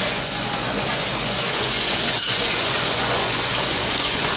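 Lobsters frying in olive oil and butter in a copper sauté pan: a steady, even sizzle, with a couple of faint clicks.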